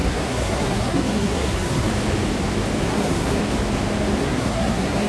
Medellin Metro Busy Frequent Walla AmbiX
Ambience and walla from a Medellin's metro station with frequent trains passing by AmbiX Recorded with Zoom H3-VR.
Busy-Subway, Walla, Ambience, Crowd, Metro, Waiting-Subway